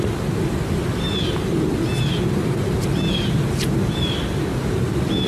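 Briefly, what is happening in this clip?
A bird calling.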